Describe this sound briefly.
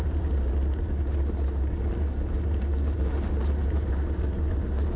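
Wind buffeting the microphone, with tyre and road rumble, from a bicycle coasting downhill at speed: a loud, steady low rumble throughout.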